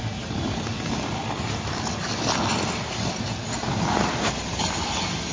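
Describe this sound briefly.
Steady noise of an ice arena during skating practice.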